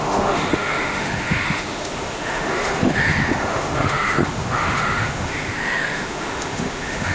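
Crows cawing over and over, faint, a call every half second or so with some overlapping.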